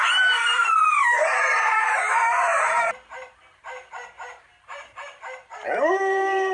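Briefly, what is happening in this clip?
Dogs howling, one clip after another.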